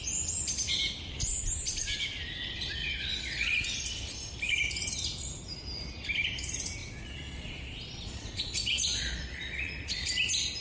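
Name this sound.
bird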